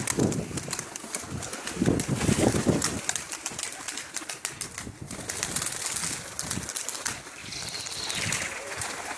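Domestic tumbler pigeons cooing in low, rough bursts near the start and again a couple of seconds later, with wings flapping and clapping as a pigeon takes off from the flock.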